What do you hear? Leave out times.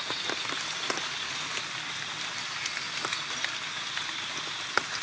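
Rain falling: a steady hiss with scattered sharp drops striking close by, and a steady high tone running behind it.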